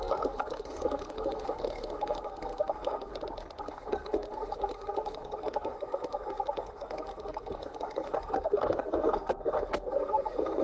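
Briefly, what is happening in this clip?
Mountain bike riding down a dirt and leaf-covered trail: a steady rush of rolling tyres and wind, with frequent sharp knocks and rattles as the bike goes over bumps.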